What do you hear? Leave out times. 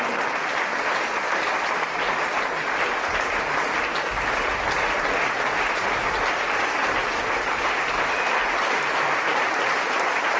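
Audience applauding: steady, dense clapping from a full house.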